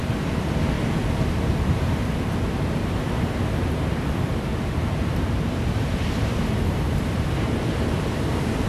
Hiding in the rock cave, sound of the waves
Zoom H2n MS +XY
Lanyu Township, Taitung County, Taiwan, 29 October 2014